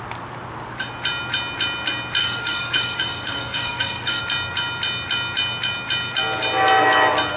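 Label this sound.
train horn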